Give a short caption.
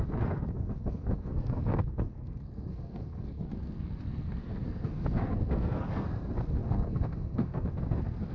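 Wind rushing over the microphone of a mountain bike's camera during a fast descent on a dirt trail, with the rumble of the tyres and many knocks and rattles of the bike over bumps.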